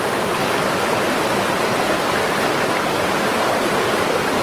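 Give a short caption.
Small waterfalls and a shallow, rocky forest stream: a steady rush and splash of running water.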